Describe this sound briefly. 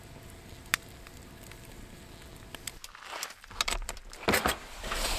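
Handling noises.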